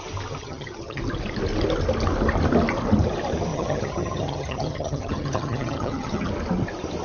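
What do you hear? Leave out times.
Underwater ambience: a steady bubbling, gurgling wash of water.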